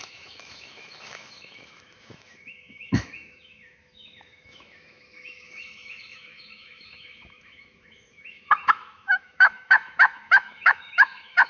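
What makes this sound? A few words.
turkey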